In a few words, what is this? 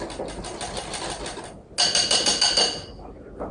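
whisk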